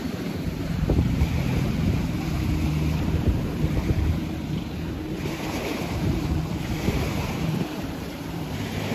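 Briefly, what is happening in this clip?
Small waves breaking and washing up a sand beach in repeated surges.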